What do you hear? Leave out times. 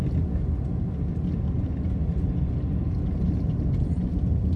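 Steady low rumble of engine and tyre noise inside the cabin of a car driving on a paved road.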